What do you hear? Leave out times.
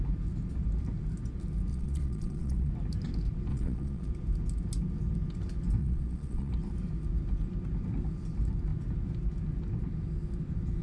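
Jet airliner cabin noise as the plane moves on the ground: a steady low rumble of engines and rolling, with a faint steady tone above it and scattered light rattles and clicks.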